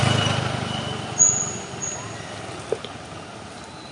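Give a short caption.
A vehicle driving past on the road.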